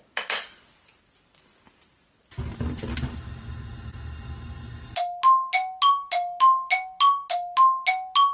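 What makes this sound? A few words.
chime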